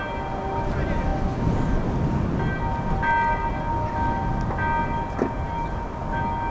Lithuania, Utena, sirens and bells
testing of warning system and church bells sounding at the same time
25 April, 11:59